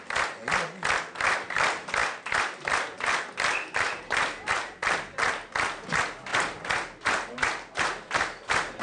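Theatre audience clapping in unison, a steady rhythm of about two and a half claps a second.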